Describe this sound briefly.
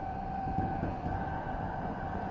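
Odakyu Series 1000 electric train car with Mitsubishi SiC-MOSFET VVVF traction running, heard from inside.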